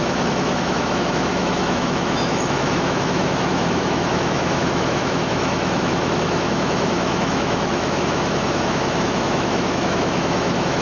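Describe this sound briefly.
Steady drone of a ship's engine-room machinery running, an even mechanical noise with a low hum that never changes.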